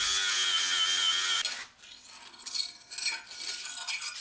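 Angle grinder with a flap disc running steadily with a high whine as it grinds weld off a steel plate, stopping about one and a half seconds in. It is followed by a series of quieter hand-file strokes rasping on the steel.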